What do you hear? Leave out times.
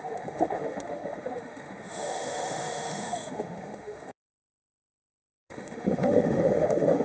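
Scuba diver breathing through a regulator underwater: a short hiss with each inhalation.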